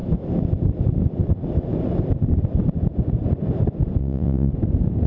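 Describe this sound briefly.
Outboard-powered boat running steadily at speed, with the motor, the hull on the water and wind buffeting the microphone blending into one loud, even rumble.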